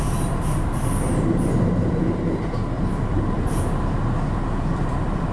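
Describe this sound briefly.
Hanshin Namba Line electric train running on the rails, heard from inside the car: a steady rumble of wheels on track with a steady hum.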